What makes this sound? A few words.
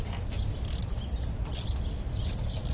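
hand tools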